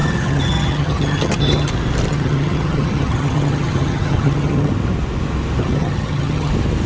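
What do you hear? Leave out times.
Steady low rumble of riding a Honda motor scooter through city traffic: wind on the microphone over the scooter's small engine and the surrounding traffic.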